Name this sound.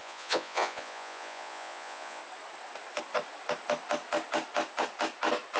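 knocking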